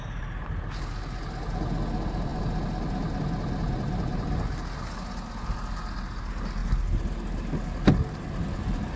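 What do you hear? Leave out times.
Steady outdoor background rumble of vehicle traffic.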